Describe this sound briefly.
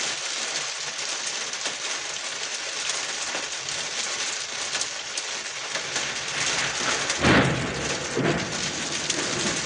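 Heavy rain falling on a car's windshield and roof, heard from inside the car as a steady hiss.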